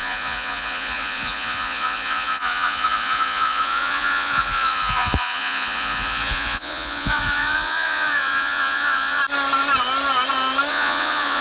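Long-shaft die grinder with a samurai carving bit, running at high speed and cutting into dry bougainvillea deadwood. It gives a loud steady whine whose pitch wavers as it cuts and steps up a little about halfway through.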